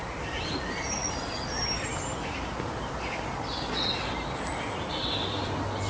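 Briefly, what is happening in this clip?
Outdoor birdsong: several small birds chirping and calling in short, scattered phrases over a steady background hiss.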